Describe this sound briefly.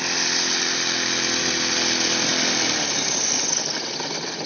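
Homemade propeller-driven aerosled running across ice: the propeller and motor start at once and run at high speed as a steady drone with a whine on top.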